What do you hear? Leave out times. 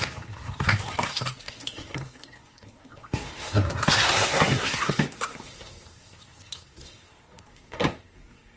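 Hands splashing and rubbing green plantains in a bowl of water in a stainless steel sink.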